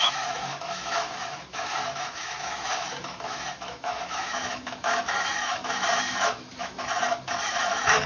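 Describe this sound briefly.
Hand-cranked, wooden-framed band saw running.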